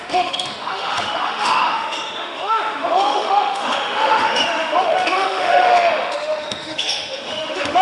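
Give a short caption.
Basketball game court sound in a gym hall: a ball bouncing on the hardwood floor with repeated sharp knocks, and indistinct voices of players and spectators echoing in the hall.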